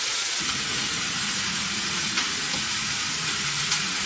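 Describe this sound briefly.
Marbled beef steaks sizzling steadily as they fry in a hot frying pan.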